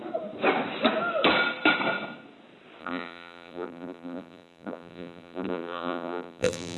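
Indistinct voices in a room heard through a home security camera's narrow-band microphone, with two sharp knocks about one and a half seconds in. Near the end a steady hum begins.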